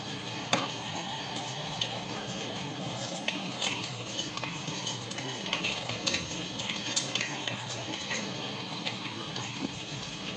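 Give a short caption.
Vegetable ghee (Dalda) heating and melting in a non-stick kadai over a gas flame, with a steady low sizzle and scattered small crackles. The fat is still warming up, not yet hot enough for the semolina to go in.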